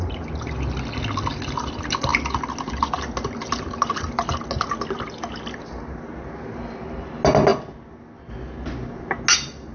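White wine poured from a glass bottle into a glass tumbler, gurgling and splashing for about five seconds as the glass fills. Then two sharp knocks about two seconds apart.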